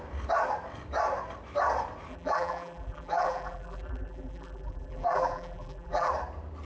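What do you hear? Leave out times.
A dog barking repeatedly, about a dozen short barks in irregular groups, over a low steady hum.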